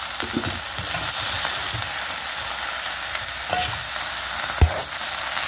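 Chopped okra and onion sizzling in hot oil in an iron kadai while a steel spatula stirs and scrapes through them. The spatula clicks against the pan, with one sharper knock about four and a half seconds in.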